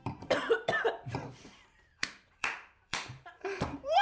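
A person coughing and spluttering after fizz from a sparkling drink caught in the throat: a spluttering run, then three sharp single coughs in the last two seconds.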